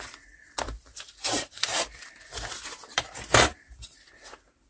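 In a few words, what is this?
paper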